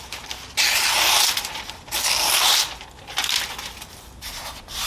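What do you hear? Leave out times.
Rhythmic hand strokes of an abrasive rubbing back and forth on the knife, each stroke a short scraping rasp.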